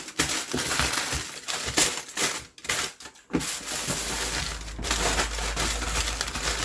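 Crinkling and rustling of packaging being handled, broken by two short pauses about two and a half and three and a half seconds in.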